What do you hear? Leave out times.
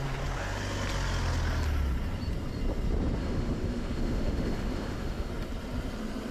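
Motor vehicle engine over a steady low road-and-wind rumble.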